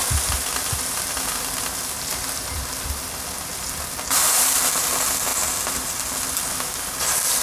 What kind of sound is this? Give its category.
Soundscapes > Indoors